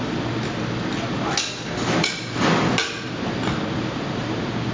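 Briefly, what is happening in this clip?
Heavy meat cleaver chopping through a goat's rack and ribs onto a cutting board: a dozen or so sharp, irregular whacks, the loudest clustered in the latter half, over a steady background hum.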